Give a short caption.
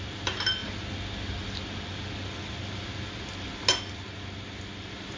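A metal spoon clinking against a steel plate while spreading cream on a slice of bread: a quick double clink.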